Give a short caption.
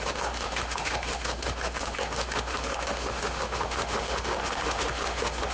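Wooden chopsticks stirring shredded cabbage, tempura bits and raw egg into okonomiyaki batter in a disposable cup.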